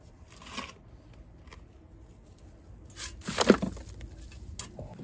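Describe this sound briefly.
Shovel-and-wheelbarrow work in loose earth: a handful of short scraping, crunching sounds of soil and a metal wheelbarrow.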